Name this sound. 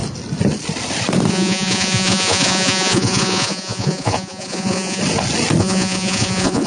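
fireworks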